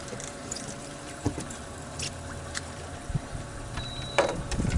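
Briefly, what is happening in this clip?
Hooked bass splashing at the water's surface beside the boat.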